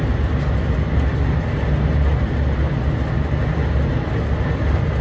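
Steady low rumble with a faint hiss above it, with no distinct events: constant background machine noise.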